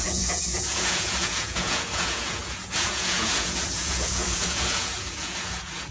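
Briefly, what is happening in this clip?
Porcupine rattling its raised quills.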